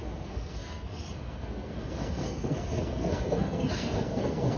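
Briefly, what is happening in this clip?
Loaded freight flatcars rolling past on the rails: a steady rumble and clatter of steel wheels over the track, with a faint wheel squeal now and then.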